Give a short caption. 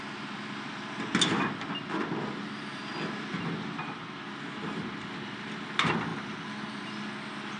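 Hitachi tracked excavator's diesel engine running steadily.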